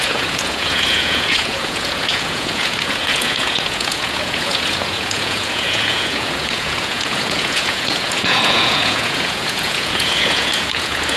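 Steady rain falling on wet paving and garden beds, with scattered sharp drops tapping through it.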